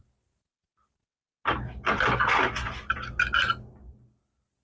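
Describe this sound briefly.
Handling noise from work on the motorcycle's wiring: a series of short knocks and rattles of small parts and tools, in separate bursts.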